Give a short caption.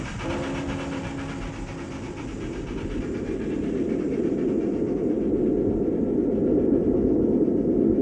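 Steam locomotive running.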